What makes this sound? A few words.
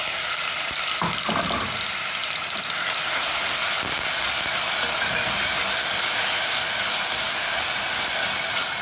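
frying onion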